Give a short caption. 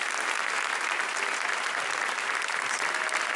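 An auditorium audience applauding.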